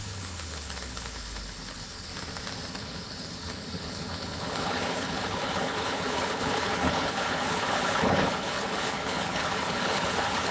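Firework fountain (Vulkan) burning: a steady spraying hiss with fine crackling, growing louder about four and a half seconds in.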